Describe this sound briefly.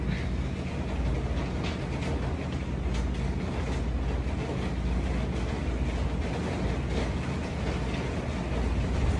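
A steady rushing noise with a low hum underneath it, broken by a few faint, light knocks.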